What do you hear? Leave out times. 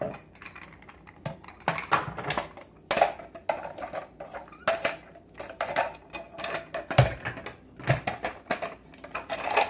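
Hard plastic toy parts clicking and clacking as a take-apart toy airplane's landing-gear leg and wheel are handled and fitted against its plastic fuselage.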